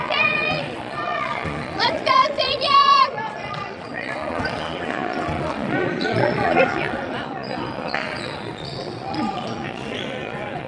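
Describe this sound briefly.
Basketball being dribbled on a hardwood gym floor, with sharp repeated bounces echoing in the hall, over the chatter of spectators' voices.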